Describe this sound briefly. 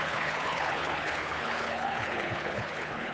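A congregation applauding, with scattered voices in the crowd; the clapping slowly dies away.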